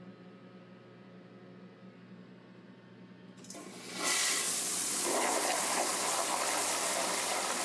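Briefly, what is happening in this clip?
Crane Hymont toilet flushing on a flushometer valve.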